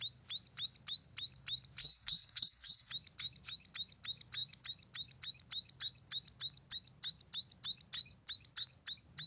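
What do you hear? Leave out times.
Young emprit finches chirping.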